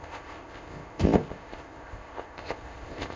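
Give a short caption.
A deck of tarot cards being gathered up and shuffled by hand.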